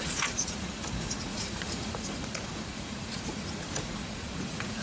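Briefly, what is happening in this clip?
Small plastic clicks and handling noises from plugging the connectors of a steering-wheel airbag module back in by hand.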